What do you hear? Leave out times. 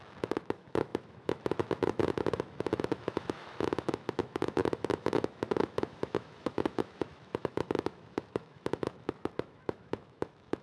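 Aerial firework shells bursting overhead in a rapid barrage of sharp bangs and crackling pops.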